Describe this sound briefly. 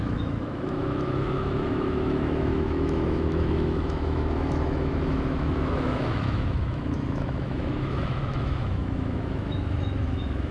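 Honda Zoomer-X scooter's engine running as it rides along a city road, its drone rising and falling in pitch with speed, over steady surrounding traffic noise.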